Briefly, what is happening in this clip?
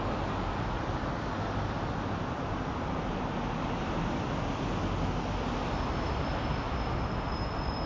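Steady city street traffic noise, tyres hissing on a wet road in the rain.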